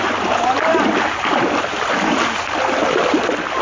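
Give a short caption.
People wading quickly through shallow stream water.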